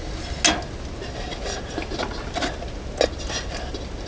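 A metal camping cook pot's lid and wire bail handle clinking: two light clinks, one under a second in and one about three seconds in with a short metallic ring.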